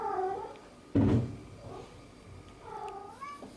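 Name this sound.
cat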